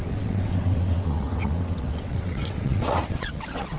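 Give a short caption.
Road traffic at a city intersection heard from a bicycle: cars passing close by over a steady low rumble, with scattered light rattling clicks.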